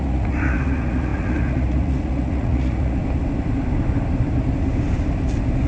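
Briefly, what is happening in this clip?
Truck engine idling, heard from inside the parked cab as a steady low rumble.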